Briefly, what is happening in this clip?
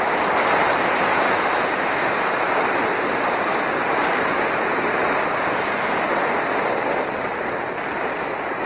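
Wind rushing over the microphone of a camera riding on a bicycle on a fast road descent: a steady rushing hiss that swells and eases a little with speed.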